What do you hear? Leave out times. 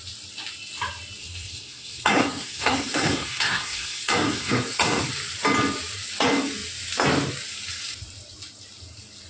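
Freshly added sliced onions sizzling in hot oil in a metal kadhai.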